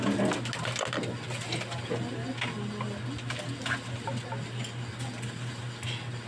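A few sharp clicks and knocks, the loudest about half a second in, over a steady low hum.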